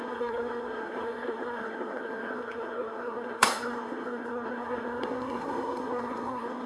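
Stand mixer with a flat beater running steadily on low speed, mixing flour into creamed butter and sugar until the shortbread dough starts to clump. One sharp knock about halfway through, and the motor cuts off at the very end.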